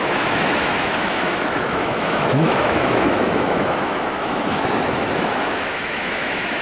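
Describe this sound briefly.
Waves breaking on a shingle beach and washing over the pebbles, in slow surges that swell and fade.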